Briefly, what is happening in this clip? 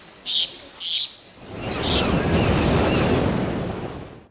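Surf.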